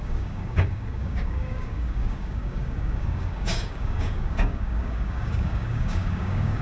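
Street traffic rumbling steadily, with a few short sharp knocks or clicks, the loudest about three and a half seconds in.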